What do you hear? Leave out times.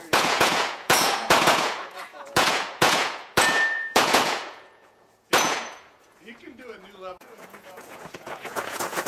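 Pistol-caliber carbine fired in quick strings of shots, with steel targets ringing after some hits.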